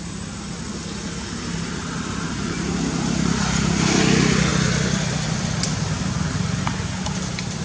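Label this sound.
motor vehicle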